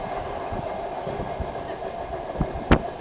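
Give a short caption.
DR1AMv diesel train running along the line, heard from on board: a steady running drone overlaid by frequent, irregular sharp wheel knocks over the rail joints.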